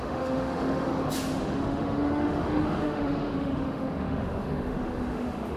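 City street traffic with a heavy vehicle running close by: a steady rumble with a low hum, and a short hiss of air about a second in.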